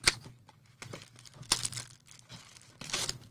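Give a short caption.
Packaging on a box of trading cards being cut and torn open: scattered short tearing and crinkling sounds.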